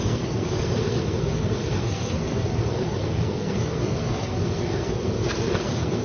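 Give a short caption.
Crickets chirping at night in a high, rapid, even pulse, with a few separate high chirps, over a steady low background noise.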